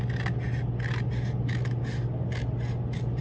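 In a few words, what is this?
scissors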